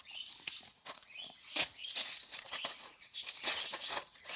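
Clear plastic blister packaging and cardboard crinkling, crackling and clicking as a toy box is worked open by hand, in irregular rustles with sharp snaps.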